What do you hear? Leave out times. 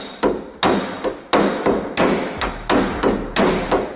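Body hammer striking thin sheet-steel door skin over a dolly.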